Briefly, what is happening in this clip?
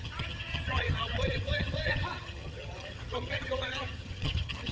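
Indistinct shouts and calls from players across a five-a-side football pitch, with several sharp thuds of the ball being kicked; the loudest knock comes late on.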